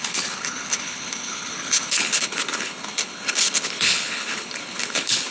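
Sharp chopping strikes of a blade into wood, one about four seconds in, another a little over a second later and one more near the end. A steady high insect buzz from the forest runs underneath.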